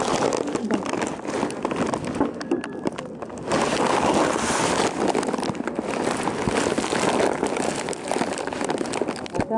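Loud rustling and crinkling close to the microphone, with scattered sharp clicks and muffled voices behind.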